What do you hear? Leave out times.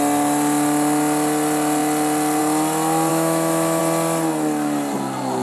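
Portable fire pump's engine running at high revs under load.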